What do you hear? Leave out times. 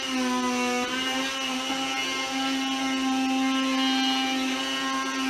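Corded handheld power tool cutting into a vinyl plank, a steady high whine whose pitch sags briefly a few times as the tool bites.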